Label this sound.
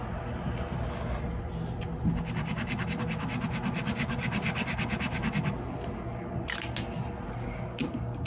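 pencil on paper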